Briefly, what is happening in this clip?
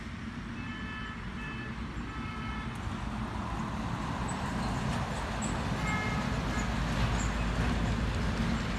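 Road traffic going past, the rushing noise of passing vehicles swelling and fading.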